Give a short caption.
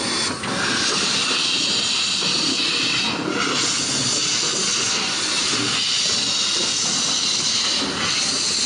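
Restored narrow-gauge Crown steam locomotive hissing steadily, with steam venting around its cylinders as it moves slowly along the track.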